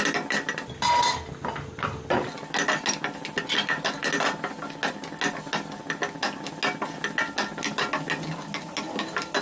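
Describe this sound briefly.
Wooden spatula stirring and scraping nuts and raisins frying in ghee in a stainless steel pan.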